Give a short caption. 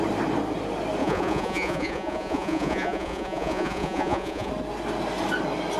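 Container freight train's wagons running past at speed: a steady, loud rush and rumble of wheels on rail, with occasional faint clicks.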